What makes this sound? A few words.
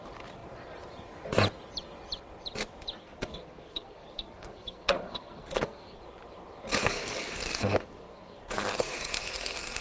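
welder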